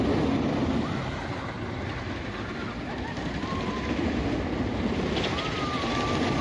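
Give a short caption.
Wooden roller coaster train rumbling and clattering along its track.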